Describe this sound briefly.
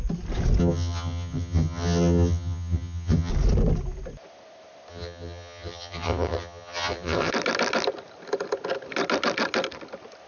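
Small outboard motor being pull-started: a series of separate rope pulls, each a short burst of the engine turning over quickly, with pauses between them.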